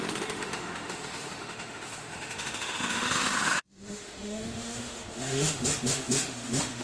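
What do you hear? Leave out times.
TM 125 two-stroke dirt bike engine revving as the bike pulls away.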